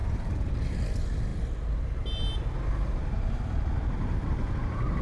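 Yamaha FZS V3 motorcycle on the move: a steady rumble of its single-cylinder engine and wind. A brief high-pitched beep sounds about two seconds in.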